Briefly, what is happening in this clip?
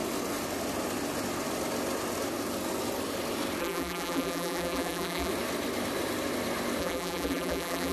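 Branch chopper driven by a 2 HP (1500 W) electric motor, running loud and steady while leafy green branches are fed in and shredded.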